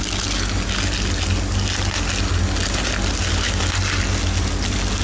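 Clear plastic bag crinkling as hands unwrap a model's metal display stand, with a couple of sharper crackles.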